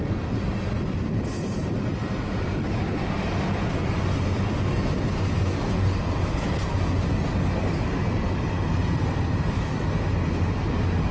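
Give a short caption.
Covered hopper cars of a freight train rolling past: a steady rumble of steel wheels on rail, with a few sharp clicks from the wheels and couplers.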